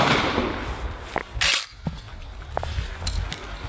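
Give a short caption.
Pump-action shotgun firing.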